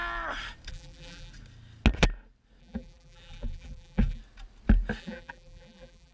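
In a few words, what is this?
knocks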